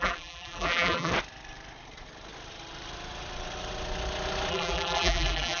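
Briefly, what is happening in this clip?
Small single-cylinder engine of a Baja DB30 mini bike running while ridden.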